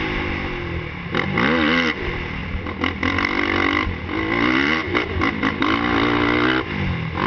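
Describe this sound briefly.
Suzuki LTR450 quad's single-cylinder four-stroke engine being ridden hard.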